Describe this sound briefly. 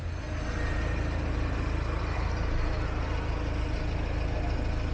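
Narrowboat's diesel engine running steadily while cruising, heard on board. A quieter, steady low hum comes first.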